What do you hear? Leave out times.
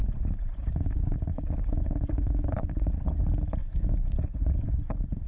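Underwater noise picked up through a submerged camera: a constant low rumble with a steady hum and many scattered clicks and knocks.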